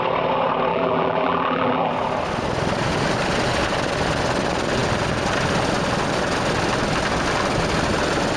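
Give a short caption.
Piston aircraft engine running steadily, heard from inside the aircraft as it taxis, with wind on the microphone.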